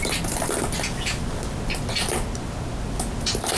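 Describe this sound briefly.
Budgie (parakeet) moving about a cardboard box against acrylic: irregular scratchy clicks and taps of claws and beak, with light rustling.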